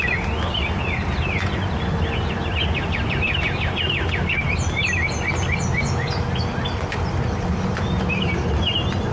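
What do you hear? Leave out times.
Small birds chirping in short, quick repeated phrases throughout, over a steady background noise of light rain falling during a sunshower.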